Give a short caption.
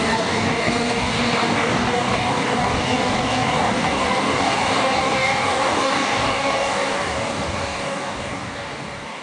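Northern Class 333 electric multiple unit passing at speed.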